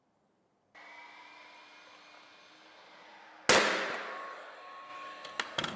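Cordless nail gun whirring steadily as its motor winds up, then firing once with a loud sharp shot as it drives a nail into the cedar railing post, followed by a few quieter clicks.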